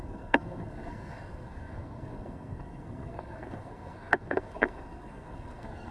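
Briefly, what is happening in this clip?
Wind and choppy water lapping around a fishing kayak, a steady low wash. A few sharp knocks break through it.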